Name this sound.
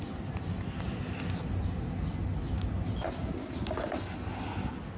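plastic packaging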